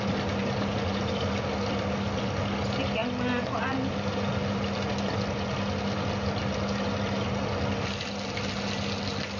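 Chicken frying in a pan: a steady sizzle with a steady low hum under it.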